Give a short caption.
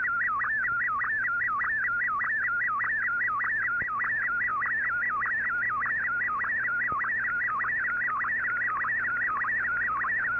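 Shortwave radio receiving an MFSK picture transmission.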